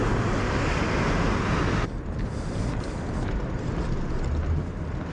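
Road traffic noise with wind rushing on the microphone, a broad rushing sound that drops off abruptly a little over one and a half seconds in, leaving a lower traffic rumble.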